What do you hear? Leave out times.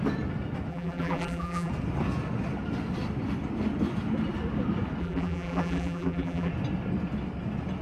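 Passenger coaches of a departing train rolling past, a steady rumble with wheels clicking over the rail joints and a few brief faint squeals.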